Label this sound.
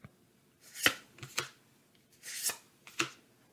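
trading cards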